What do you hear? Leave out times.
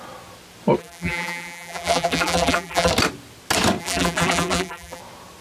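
1962 Hermes 3000 manual portable typewriter being typed on: a fast, steady run of clacking keystrokes as the type bars strike the paper.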